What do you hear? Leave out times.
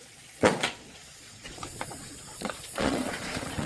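A wheelbarrow load of earth tipped out onto the ground, with soil spilling and scraping, in several rounds of rustling, scraping work broken by a few sharp knocks.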